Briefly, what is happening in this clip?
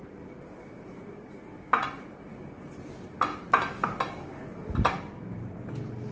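Hands dipping potato balls in beaten egg and rolling them in bread crumbs in a steel bowl.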